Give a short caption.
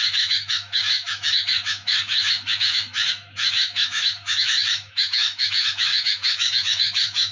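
Sooty-headed bulbul (kutilang) giving a noisy, rapid harsh chatter (nyerecet), almost unbroken with only brief pauses, over a faint low hum.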